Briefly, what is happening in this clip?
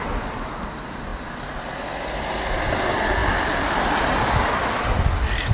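Cars passing close on an asphalt street, their tyre and engine noise swelling and fading.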